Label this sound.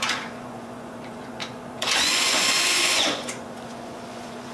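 cordless drill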